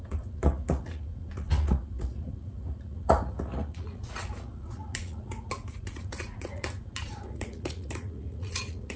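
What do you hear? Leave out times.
Metal utensil clicking and tapping against a glass bowl while stirring white frosting.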